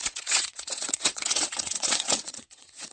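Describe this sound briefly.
A hockey card pack's wrapper being torn open and crinkled.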